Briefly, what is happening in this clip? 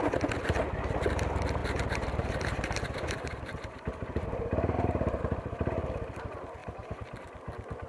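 Hero Honda CBZ Xtreme motorcycle's single-cylinder engine running while ridden over a rough dirt trail, with frequent knocks and crunches from the stony ground.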